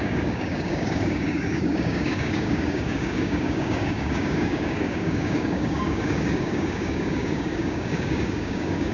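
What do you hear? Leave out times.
Norfolk Southern diesel freight locomotive approaching with its engine rumbling and sounding its horn for the grade crossing: two long blasts, one short, one long.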